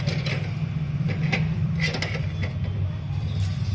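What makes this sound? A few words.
phone screen handling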